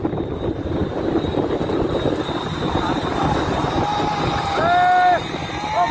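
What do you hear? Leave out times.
Motorcycle engines running and wind noise as the bikes ride along a road.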